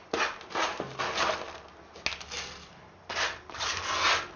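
Handfuls of dried omena (Lake Victoria sardines) scooped from a plastic basket and dropped into an aluminium pot, a dry rustling crunch with each handful, about twice a second.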